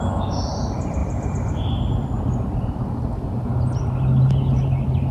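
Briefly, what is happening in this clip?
Songbirds singing in woodland: several short whistled phrases and a quick trill, over a steady low rumble of background noise.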